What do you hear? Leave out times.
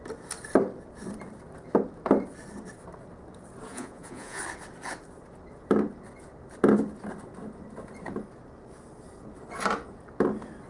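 Knocks and clatter of PVC pipe, a plastic bucket lid and one-handed bar clamps handled on a wooden workbench, with stretches of scraping and rubbing.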